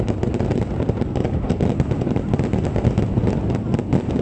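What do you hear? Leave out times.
Aerial fireworks display with many shells bursting at once: a dense, continuous crackling and popping of cracks and bangs with no pause.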